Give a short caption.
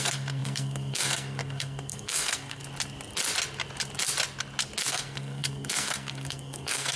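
Umarex H&K MP5 K-PDW CO2-powered BB gun firing shot after shot.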